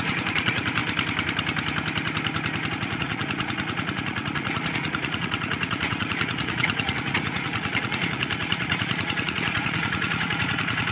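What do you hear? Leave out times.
Kubota two-wheel hand tractor's single-cylinder diesel engine running steadily under load while plowing, with a fast, even chugging beat.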